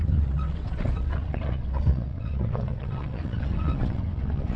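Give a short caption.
Citroën 2CV driving over rough ground: the engine runs steadily under a continuous noise of tyres and wind, with many small rattles and knocks from the bodywork.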